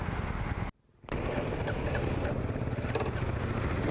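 Motorcycle engine running at low speed with a low, even pulsing beat as the bike rolls off slowly. The sound cuts out briefly about a second in.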